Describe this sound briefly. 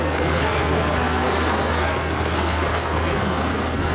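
Motor boat on a lake.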